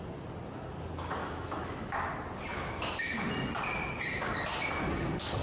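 Table tennis rally: the celluloid-type ball clicking off rubber-faced bats and bouncing on the table in a quick back-and-forth, starting about half a second in at roughly two to three hits a second.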